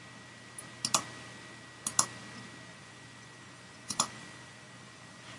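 Computer mouse clicking a handful of times, mostly in quick pairs, against near silence.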